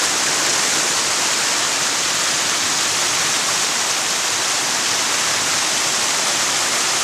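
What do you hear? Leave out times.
Rocky mountain stream rushing and splashing over boulders in small cascades, a steady, even rush of water.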